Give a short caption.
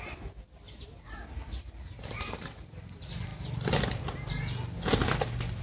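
Two roosters fighting, their wings beating in sudden bursts of flapping as they clash.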